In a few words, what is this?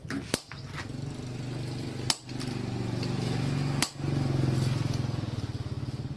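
hammer on anvil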